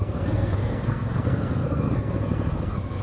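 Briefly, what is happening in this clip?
Honda Africa Twin's parallel-twin engine running at slow trail speed, its pitch rising and falling a few times as the throttle is opened and closed, with wind noise on the microphone and a few sharp knocks.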